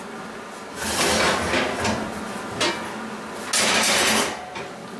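Metal scraping and rattling as an oven's wire rack is pulled out and a heavy enameled cast-iron Dutch oven is dragged across it and lifted out. There are two rough scrapes, the second louder, about four seconds in.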